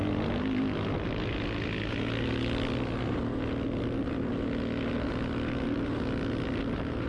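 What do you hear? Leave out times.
Motorbike engine running steadily under way.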